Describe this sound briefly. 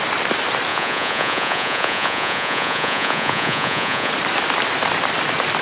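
Steady rain ambience used as a background sound bed: an even hiss of rain with scattered ticks of single drops.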